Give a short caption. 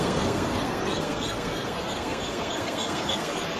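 Steady rushing water from rain and a waterfall or creek.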